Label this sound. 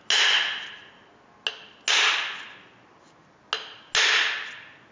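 hammer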